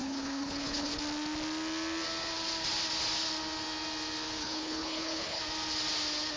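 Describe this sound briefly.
Track-day vehicle's engine under power on a race circuit, over a steady rush of wind and road noise.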